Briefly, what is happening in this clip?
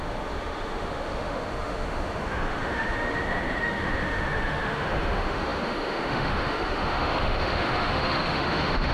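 Airbus A330 jet airliner coming in to land, its turbofan engines giving a whine of several high tones that drift slowly in pitch over a broad rushing noise.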